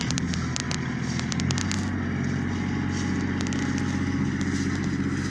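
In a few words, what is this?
engine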